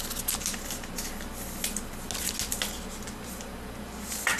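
Trading cards being handled, with faint scattered clicks and rustles and one sharper click about four and a half seconds in.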